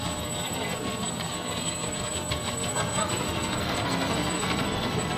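Steady machine noise, an even rushing hum with a faint high whine held throughout.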